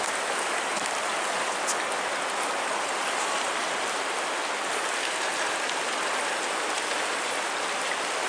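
Choppy river water splashing around a small fishing boat, a steady even hiss with a few faint ticks.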